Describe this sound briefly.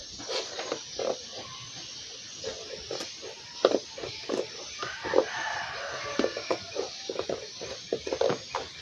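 Scissors snipping through a sheet of black sheeting, a run of short, irregular cuts.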